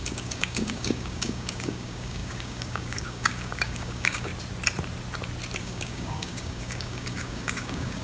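A domestic cat chewing and smacking as it eats from a dish: faint, irregular wet clicks of its jaws and tongue, a few every second.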